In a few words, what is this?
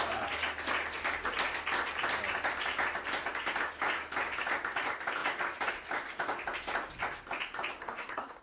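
applause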